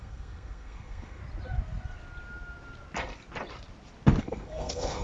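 A few sharp knocks about three seconds in, then a heavier thud about a second later as a person comes down from a frontflip attempt onto a mattress and falls. Gasped "oh, oh" follows near the end.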